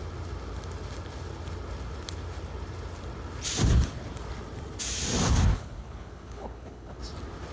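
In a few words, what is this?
aerosol spray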